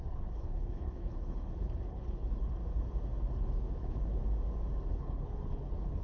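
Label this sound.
car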